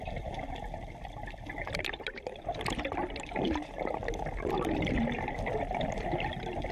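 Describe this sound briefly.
Scuba regulator breathing heard through an underwater camera housing: a short hiss of inhaling.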